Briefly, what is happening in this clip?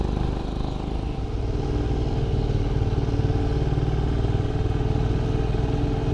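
Royal Enfield Himalayan motorcycle's single-cylinder engine running steadily at road speed.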